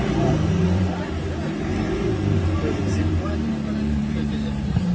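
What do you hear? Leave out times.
Off-road 4x4's engine revving hard in repeated surges as it climbs a steep mud bank.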